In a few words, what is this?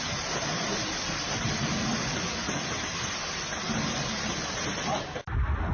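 pressure washer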